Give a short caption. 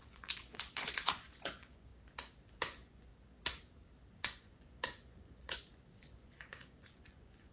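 Pokémon trading card booster packs and cards being handled: scattered sharp clicks and snaps of cards.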